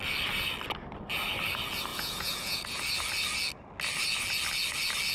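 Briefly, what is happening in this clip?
Speyco fly reel's ratchet clicking rapidly as line runs on the spool while a hooked American shad is played, with a few brief pauses.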